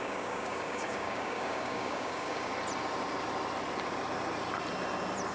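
Steady vehicle noise, an even hum and hiss that does not change, with a few faint short high chirps from birds scattered through it.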